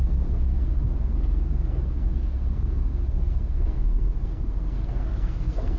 Grožnjan, Croatia - situation with two cats
two cats, one of them silent, walk, cars and toot, passer by, trash can, dry leaves
28 December 2012